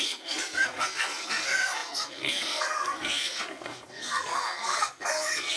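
Pigs squealing loudly and continuously at feeding time, several high shrill voices overlapping, with brief breaks about four and five seconds in.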